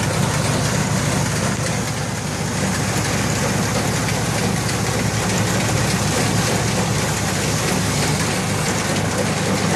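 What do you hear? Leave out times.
A homemade firewood processor running, its small gasoline engine droning steadily as it drives the hydraulic chainsaw, log splitter and conveyor through logs.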